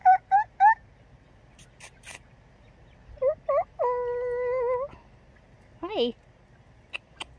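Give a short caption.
Domestic white turkeys calling.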